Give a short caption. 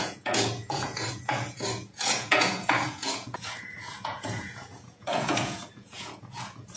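Wooden spatula scraping and stirring granulated sugar in a stainless steel pan as the sugar melts to caramel.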